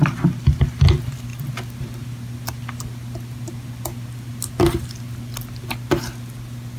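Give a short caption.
Fingers poking, pressing and kneading soft glossy slime, making irregular sharp sticky clicks and crackles.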